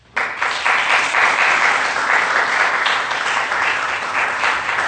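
Audience applause breaking out suddenly about half a second in after a moment of near silence, then carrying on steadily as many hands clap.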